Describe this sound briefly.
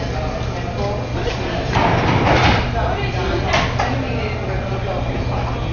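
Indistinct background voices over a steady low hum, the room noise of a restaurant dining room. A few short knocks of dishes being handled come through.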